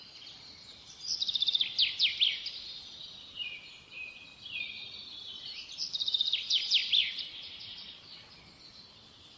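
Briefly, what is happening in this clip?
A small songbird singing.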